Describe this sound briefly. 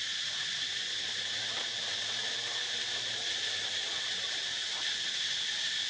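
Steady, high-pitched chorus of forest insects, an unbroken buzz.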